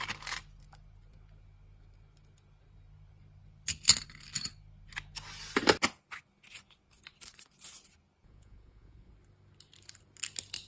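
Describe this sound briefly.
Close-up handling of plastic hair clips and packaging: scattered clicks and short rattles with quiet gaps between them.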